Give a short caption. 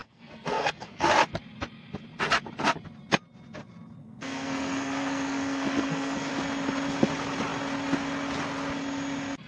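Knocks and clatter as a drilled steel bar and spring clamps are handled on a workbench.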